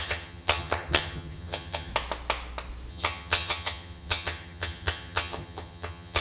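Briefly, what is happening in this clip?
Chalk writing on a chalkboard.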